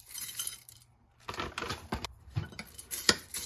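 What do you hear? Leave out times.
Kitchen clatter as glassware, dishes and cutlery are handled and set down on a stone countertop: scattered clinks and knocks in bursts.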